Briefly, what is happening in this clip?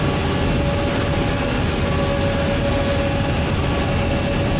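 Woodmaster wide-belt veneer sanding machine running steadily as a veneered panel feeds through, a constant whine over an even noise of the belt and feed conveyor.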